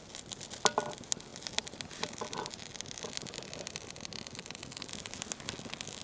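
Wood campfire crackling, with many sharp irregular pops and snaps. Two brief squeaky tones come about a half and two seconds in.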